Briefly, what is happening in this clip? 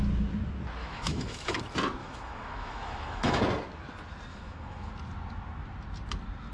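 Sledgehammer blows on washing-machine and dishwasher parts.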